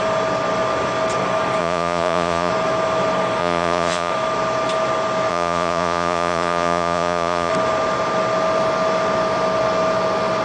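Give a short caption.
Cabin noise inside a Bombardier CRJ regional jet taxiing after landing: a steady rush with the even whine of its rear-mounted GE CF34 turbofans at idle, two steady tones held throughout.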